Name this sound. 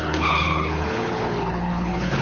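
car tyres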